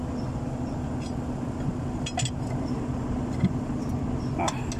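Forklift engine running with a steady low hum while it lifts a truck transmission. A few light metallic clinks from the lifting chains and shackles come about two seconds in and again near the end.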